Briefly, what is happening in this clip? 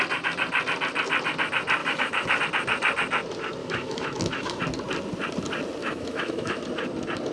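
Recorded steam sound of 15XX pannier tank No. 1501 played from a model locomotive's DCC sound decoder through its small built-in speaker: a rapid, even exhaust beat.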